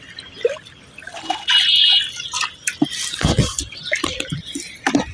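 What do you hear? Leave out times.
Irregular wet splashes, drips and slaps in a plastic bucket as a hand stirs through freshly caught baila, small goby fish, flapping in a little water.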